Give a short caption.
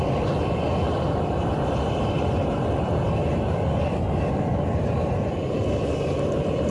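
Vevor two-burner propane forge running, a loud, steady rush of the gas burners mixed with wind buffeting the microphone. The flames burn unevenly in the wind.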